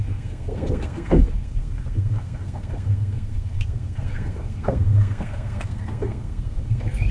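Low steady hum of a small boat at rest, with scattered knocks and clicks from handling gear on deck and one sharper knock about one and a half seconds in.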